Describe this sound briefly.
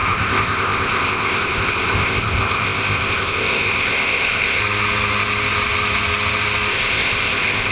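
Dominator gyroplane's engine and pusher propeller droning steadily in level flight, heard from an onboard camera with wind rushing over the microphone.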